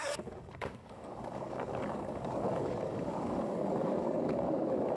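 Skateboard wheels rolling over rough concrete: a steady rumble that swells over the first couple of seconds and then holds loud, after a few sharp clicks in the first second.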